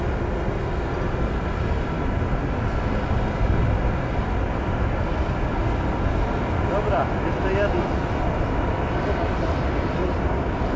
Poznan, UAM Campus. - drone testing
a couple playing with a small, agile drone. they are flying it over the campus and back. just testing how it works I guess. the sound of drones becomes more and more recognizable and common. something that was not known just a few years ago.
about 50m away a guy is teaching other guy how to ride roller skates, you can clearly hear their conversation, muffled only by the sound of a truck and the drone
(roland r-07)